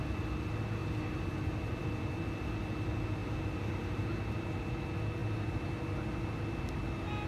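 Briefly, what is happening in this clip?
Steady cabin drone of a Boeing 747-400's GE CF6-80C2 engines and airframe while taxiing, heard from a seat over the wing.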